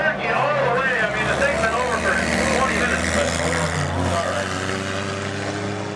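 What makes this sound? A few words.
race car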